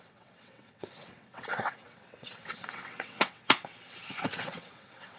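Paper and card rustling and scraping in irregular spurts as a piece of memorabilia is worked out of a tight pocket in a book, with a few sharp ticks of handling, the sharpest about three and a half seconds in.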